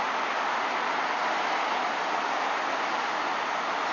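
A steady, unchanging roar of background noise like distant road traffic, with a few very faint high squeaks above it about one and a half seconds in and again near the end.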